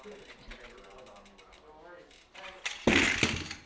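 Mountain bike's rear freehub ticking rapidly as the bike is wheeled along, then a sudden loud burst of noise about three seconds in, under a second long.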